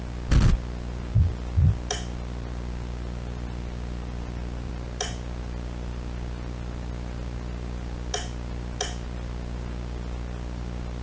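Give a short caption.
Steady low electrical hum under scattered sharp clicks and light taps.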